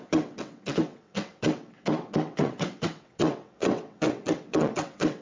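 Kitchen knife chopping partially frozen diced onion, the blade knocking steadily on a paper-covered wooden table about three to four times a second.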